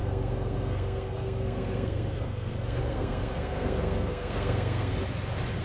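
A large party fishing boat's engine running steadily under way: a continuous low drone with a few constant tones.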